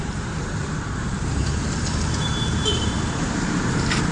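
Light street traffic, with a motor vehicle's engine running and growing louder toward the end.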